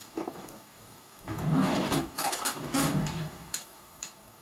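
A metal teaspoon scooping juniper berries out of a small glass jar: scraping and rattling in the jar, then three sharp, ringing clinks of the spoon against the glass near the end.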